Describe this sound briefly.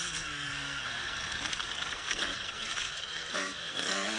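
Husqvarna TC 85 two-stroke motocross bike engine running hard, its pitch climbing and dropping back several times as the throttle is worked.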